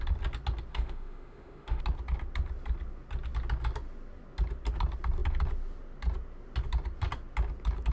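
Typing on a computer keyboard: keys clicking in quick, irregular runs, with a short pause about one and a half seconds in.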